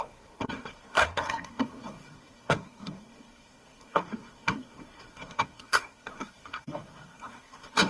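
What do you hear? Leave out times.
Irregular clicks, taps and clinks of a rusty sheet-metal clockwork toy boat being handled and taken apart by hand, its deck lifted off the hull. The knocks come unevenly.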